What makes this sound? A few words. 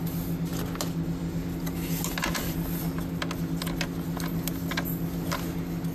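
hand tools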